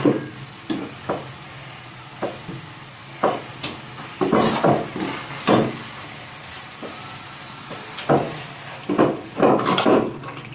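Black slotted spatula scraping and stirring frying masala in a steel kadhai: irregular scrapes and clacks against the pan, thicker and louder near the end, over light sizzling.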